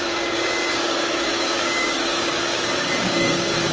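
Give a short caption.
Shop vac running steadily with a high whine and rushing air, its brush head rubbed over bare drywall to pick up sanding dust before priming.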